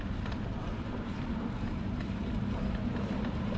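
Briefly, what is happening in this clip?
Wind rushing over the microphone of a moving bicycle, with a steady low road rumble and a few faint ticks.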